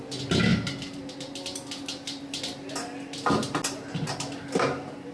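Knocks and clicks of an enamel wok and its detachable clip-on handle being handled on a counter: a loud knock about half a second in, two more near the end, and small clicks between, over a faint steady hum.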